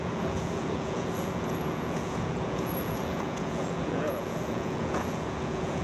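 Loud, steady street noise: road traffic and vehicle engines running, with crowd chatter mixed in.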